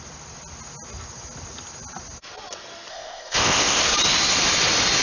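Corded jigsaw with a scroll blade cutting half-inch MDF: a loud, harsh cutting noise that starts abruptly about three and a half seconds in and stops just before the end.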